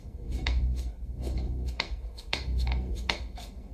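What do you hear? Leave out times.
Grooming work on an Airedale Terrier.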